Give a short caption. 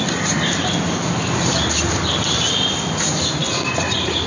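Outdoor ambience: a steady low rumble with scattered short, high bird chirps.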